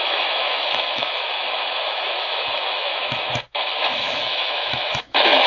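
Midland ER10VP radio's small speaker hissing with AM-band static between stations, cutting out briefly twice as the tuning is stepped up. Just before the end a talk station comes in, a voice speaking over the static.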